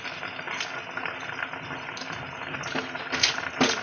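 Pork braising in soy-sauce liquid, boiling hard in a steel pot: a steady bubbling and crackling, with a few sharper clicks about three to four seconds in.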